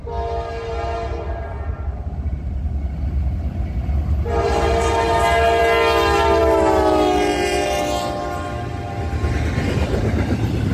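Freight locomotive air horn sounding a chord: a short blast, then a long blast of about four seconds that drops in pitch as the engine passes, the pattern that closes a grade-crossing signal. After it the double-stack intermodal cars rumble and clatter past.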